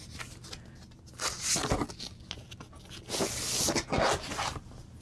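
Plastic record sleeve and paper inner sleeve crinkling and sliding as a vinyl LP is handled, in two spells of rustling about a second in and again around three seconds in, with a few light knocks.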